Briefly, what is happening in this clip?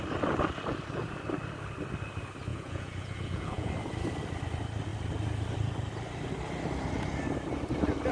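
Wind buffeting the microphone on a moving motorcycle, in irregular gusts, over the steady noise of the bike's engine and tyres on the road.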